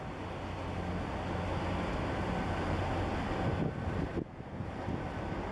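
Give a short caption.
Large bulk carrier passing close: a steady low hum from the ship's engine under the rushing churn of its propeller wash, with wind noise on the microphone.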